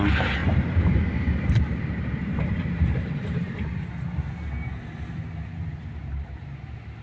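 Inside a moving car, a steady low rumble of engine and tyre noise that slowly gets quieter.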